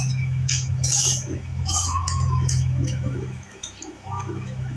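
Tortilla chips crunching as they are bitten and chewed close to the microphone: a run of about ten sharp, irregular crunches, most of them in the first three seconds, over a steady low hum.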